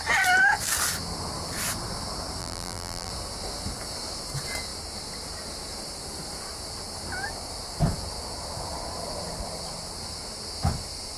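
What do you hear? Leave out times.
Domestic cat meowing.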